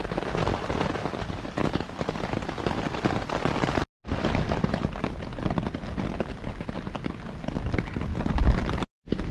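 Rain falling on a tarp overhead: a dense, steady patter of many small drops, broken by two brief gaps.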